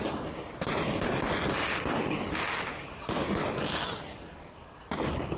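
Aerial fireworks bursting overhead: about seven sharp bangs a second or so apart, with a dense noisy fizz between them that dies down briefly just before the last two bangs.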